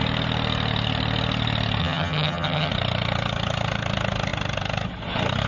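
Tractor engine running steadily, with a brief drop about four and a half seconds in.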